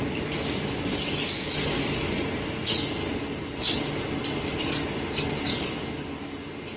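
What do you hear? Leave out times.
Scotch tape being peeled off the edges of a painting: a run of short crackling rips.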